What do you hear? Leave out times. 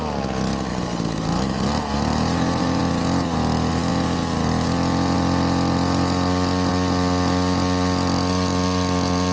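Weed Eater 609 string trimmer's small two-stroke engine running.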